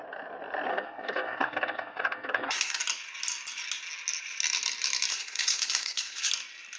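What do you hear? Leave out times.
Many small plastic balls rolling and clattering through a Kumon Kumi Kumi Slope plastic marble run, spinning round a funnel and dropping through tubes, as a dense, rapid rattle of clicks.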